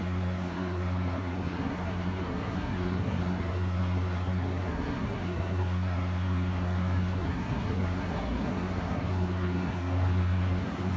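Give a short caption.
MBTA Red Line subway train running through an underground station, its wheels squealing with a steady high whine over the rumble, slowly fading.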